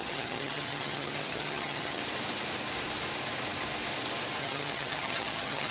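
Antique self-propelled combine harvester working through an oat crop: the engine runs steadily under a dense, continuous clatter from the machine's moving parts.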